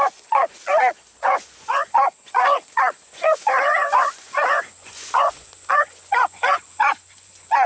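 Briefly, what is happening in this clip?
Beagles giving tongue while trailing a rabbit: a fast, steady run of short barks from two hounds.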